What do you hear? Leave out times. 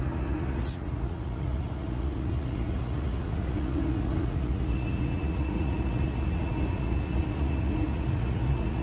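Cabin noise inside a Boeing 747-400 taxiing, with its GE CF6 engines at taxi power: a steady low rumble and hum.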